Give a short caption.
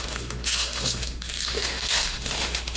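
Crinkling and rustling from hands handling and flipping through freshly opened Pokémon trading cards, in irregular short bursts.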